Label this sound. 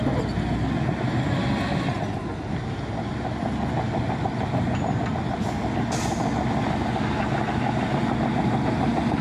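bulldozer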